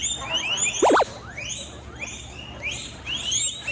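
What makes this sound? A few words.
guinea pig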